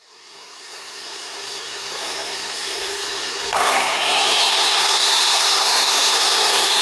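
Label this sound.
miter saw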